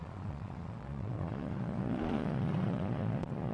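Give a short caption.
Steady background road-traffic rumble.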